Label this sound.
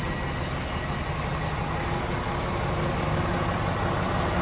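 dump truck engine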